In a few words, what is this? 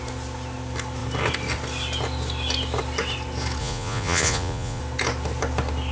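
hand tool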